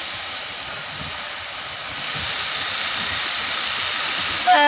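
Passenger train coaches rolling past on the rails, a steady noise that grows louder about two seconds in. Near the end a train horn sounds suddenly, loud and steady with several tones at once.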